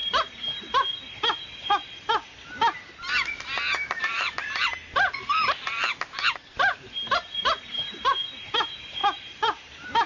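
A chorus of short, repeated animal calls, several a second, twice joined by a thin steady high tone; the pattern repeats about every seven and a half seconds, like a looped track.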